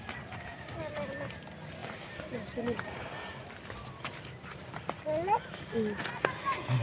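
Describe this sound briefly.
Scattered sharp clicks and rustles.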